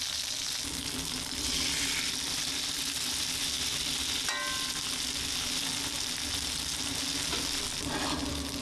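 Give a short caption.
Pork neck steak and sliced vegetables sizzling in oil in a frying pan, a steady hiss with a few light clicks of metal tongs, one ringing briefly.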